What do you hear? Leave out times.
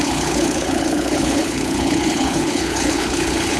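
Walk-behind asphalt roller's small petrol engine running steadily at one speed, with a dense rattling noise from the machine over it, as it compacts a fresh asphalt patch.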